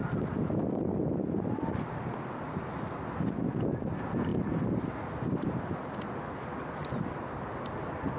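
Wind buffeting the camera's microphone: an irregular low rumble that swells and fades in gusts.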